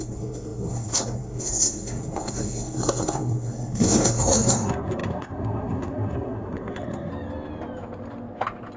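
Metal-on-metal clinks and knocks as a spoked motorcycle wheel hub is set up and centred in a machine fixture, busiest a little before halfway. After an abrupt change only faint shop background remains, with one more click.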